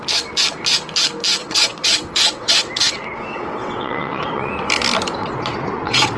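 Socket ratchet wrench clicking in quick, even strokes, about four clicks a second, as it backs out the clutch slave cylinder bolts. The clicking stops about three seconds in, with a short burst of clicks later and a few more near the end.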